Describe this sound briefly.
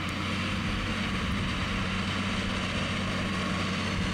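Claas Arion 610 tractor with a mounted plough running, getting louder as it comes near.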